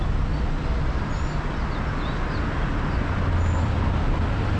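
Steady city street traffic noise, a low rumble of passing cars that swells briefly near the end, with a few faint high chirps over it.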